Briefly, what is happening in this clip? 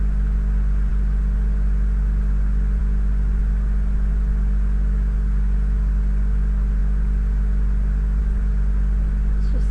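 Steady low hum with a constant hiss over it, unchanging throughout, with no distinct knocks or events.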